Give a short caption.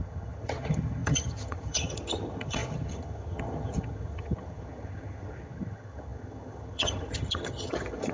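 Tennis balls struck by rackets and bouncing on an outdoor hard court during practice rallies: a string of sharp pops at irregular spacing.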